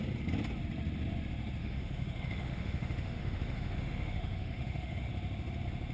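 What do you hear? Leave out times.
Can-Am XMR 1000R ATV's V-twin engine running through deep mud and water, its note rising and falling with the throttle, with a few sharp knocks and clatter from the machine.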